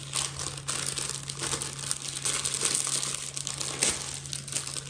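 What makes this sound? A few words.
plastic bag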